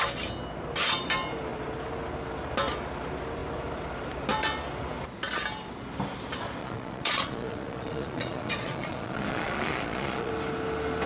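A metal shovel striking and scraping broken asphalt chunks, in irregular sharp clinks, over the steady hum of a front loader's engine running.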